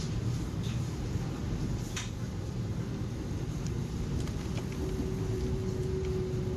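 Argo Cheribon passenger train running along the track, heard from inside the carriage as a steady low rumble. A sharp click comes about two seconds in, and a thin steady tone joins in over the last two seconds.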